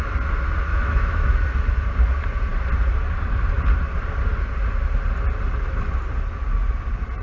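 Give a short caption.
Honda Silverwing 600 maxi-scooter on the move, heard from the rider's helmet camera: a heavy, steady wind rumble over the engine and drivetrain drone, whose pitch slowly rises and falls with speed.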